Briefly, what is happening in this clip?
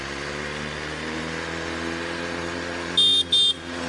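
BMW S1000RR's 1000 cc inline-four on its stock, not-yet-loud exhaust.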